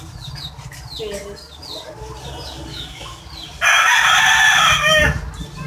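A rooster crowing once, loud, about three and a half seconds in and lasting about a second and a half. Faint short, high bird chirps come before it.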